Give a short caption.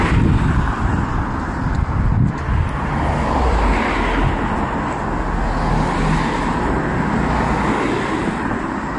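Road traffic going by.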